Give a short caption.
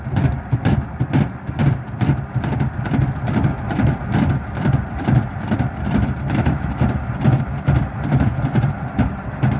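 Diesel engine of a John Deere tractor running steadily under load while it drives and pulls a tractor-mounted rotary mulcher through loose soil, with an even, rapid pulsing beat.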